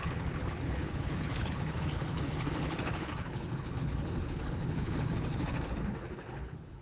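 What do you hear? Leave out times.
Automatic car wash working over a pickup truck, heard from inside the cabin.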